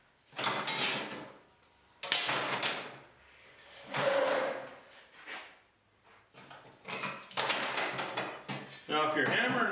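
Steel checker plate being handled and worked against angle iron: three bursts of metal scraping and rattling about a second each, then a quick run of clanks. A man's voice comes in near the end.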